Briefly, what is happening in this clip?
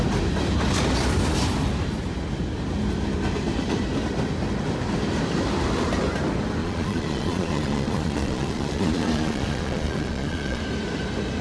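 Freight cars of a CN mixed freight train (centerbeam flatcar, covered hoppers, gondolas) rolling past close by: a steady rumble of steel wheels on rail with repeated wheel clicks.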